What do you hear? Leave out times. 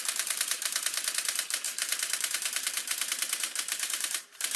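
Brother daisywheel printer printing text: its hammer strikes the spinning printwheel's spokes through the ribbon in a fast, even stream of clicks.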